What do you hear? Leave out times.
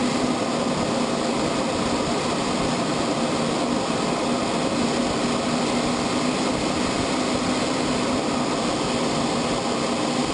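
Steady drone of a CT-114 Tutor's single turbojet and rushing air, heard inside the cockpit in flight, with a steady low hum underneath.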